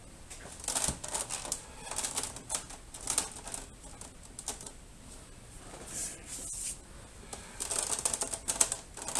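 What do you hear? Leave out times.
Hands handling small hard objects.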